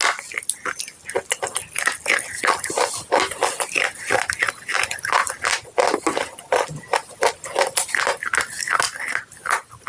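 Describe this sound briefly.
Slate pencil sticks being bitten and chewed close to the microphone: a dense, irregular run of dry crunches and crackles.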